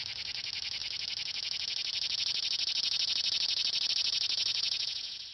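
Cicadas singing: a loud, dense, high-pitched buzz made of very rapid pulses, swelling a little midway and fading out near the end.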